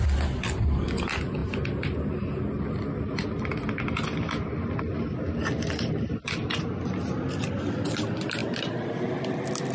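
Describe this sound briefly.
A plastic drink pouch crinkling as it is handled and emptied over ice into a plastic cup.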